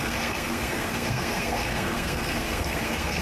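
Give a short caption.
Open-sea ambience on a small outrigger boat: steady wind and water washing against the hull, with a faint steady low hum underneath.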